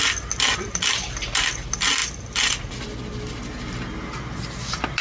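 Handheld pepper grinder twisted over a plate, a series of short rasping grinds about two a second that stop about two and a half seconds in. A single sharp click near the end.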